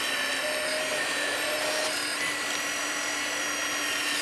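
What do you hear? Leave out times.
Electric drive motors of radio-controlled model construction machines running, a steady high whine whose pitch dips and steps slightly as they are throttled.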